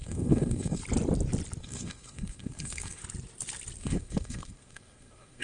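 Hands sloshing and squelching through shallow muddy water, scooping mud in irregular splashes. A short voice-like call comes near the end.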